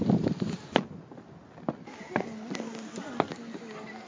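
Footsteps knocking on wooden floorboards, a handful of separate steps spaced roughly half a second to a second apart, after a busier first second of rustling and knocks.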